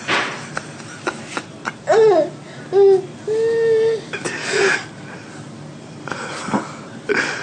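Toddler babbling in a few short high-pitched vocal sounds, clustered about two to five seconds in, between breathy huffs and small clicks.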